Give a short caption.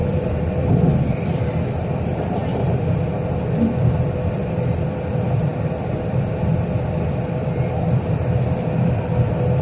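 MRT Putrajaya Line train running along an elevated viaduct, heard from inside the car.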